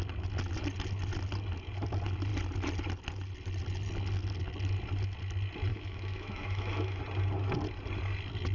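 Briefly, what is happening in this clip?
Mountain bike rolling down a gravel and dirt trail: knobby tyre noise with frequent rattles and knocks from the bike over the rough surface, under a steady low rumble of wind on the bike-mounted camera's microphone.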